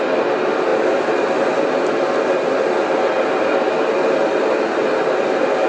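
Forge running with a steady rushing noise and a faint hum in it.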